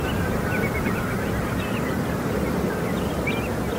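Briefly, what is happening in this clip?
Large flock of waterbirds on tidal mudflats calling faintly, with many short, overlapping calls over a low steady rumble.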